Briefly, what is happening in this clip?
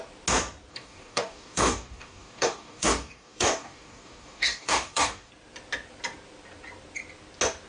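Hammer blows on a steel punch, driving a roller pin out of an Arctic Cat reverse-cam roller secondary clutch held in a vise.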